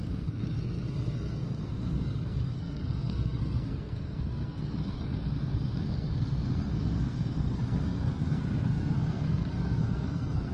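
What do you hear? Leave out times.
A pack of racing go-kart engines droning together as the karts circle a dirt oval, gradually growing louder.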